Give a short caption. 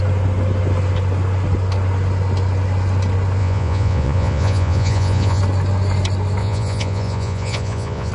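Heavy diesel engine of earthmoving machinery running steadily with a deep hum.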